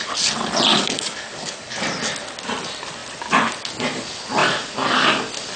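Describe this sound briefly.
Czechoslovakian wolfdog pups play-fighting, making short, rough, irregular dog sounds now and then.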